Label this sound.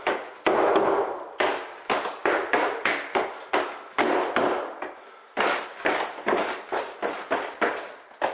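footsteps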